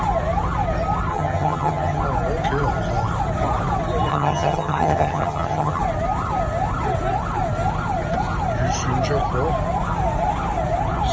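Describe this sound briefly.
Two emergency sirens sounding at once.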